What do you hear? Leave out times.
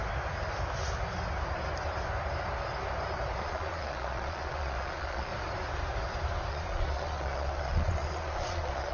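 Outdoor ambience.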